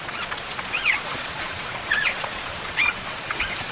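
Red panda cub giving short, high squeaks of protest, about half a dozen spaced through the seconds, as it is carried by the scruff in its mother's mouth. A steady soft hiss of forest ambience lies underneath.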